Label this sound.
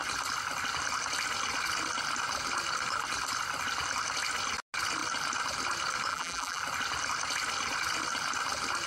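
aquarium filter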